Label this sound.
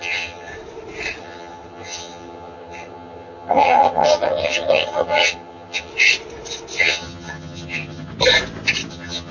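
breathing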